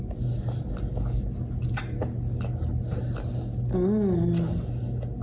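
A plastic spoon clicking and scraping in a plastic bowl of rice, with soft chewing, over a low steady hum. About four seconds in comes one short, wavering hummed voice sound.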